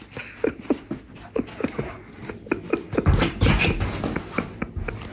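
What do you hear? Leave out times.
A Great Dane playing and fussing at a cat: short dog grunts and huffs mixed with scattered clicks and knocks of its movement.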